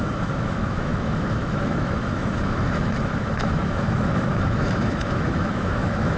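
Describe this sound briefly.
Steady rush of wind and tyre noise from a bicycle coasting fast downhill on asphalt, with wind rumbling on the microphone.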